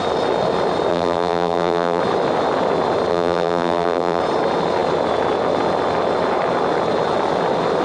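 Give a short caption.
Drone's propellers and electric motors running right beside the microphone while it hovers: a loud, steady whir with a high motor whine running through it.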